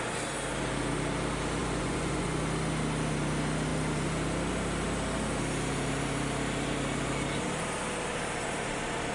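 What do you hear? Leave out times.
Wood-Mizer LT35 portable band sawmill running, its engine and band blade cutting along a red oak cant. The engine note shifts several times as the load changes.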